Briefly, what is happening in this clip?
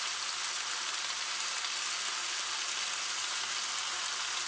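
Chopped vegetables and tomato paste frying in a hot wok pan, a steady sizzle.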